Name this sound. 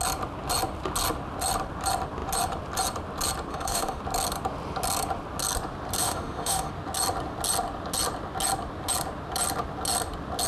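ratchet wrench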